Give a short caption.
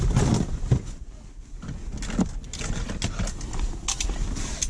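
Gusty wind rumbling steadily on the microphone, with clattering and rattling as gear is rummaged through in a plastic sled, many short sharp knocks as items are shifted and a thermos is lifted out.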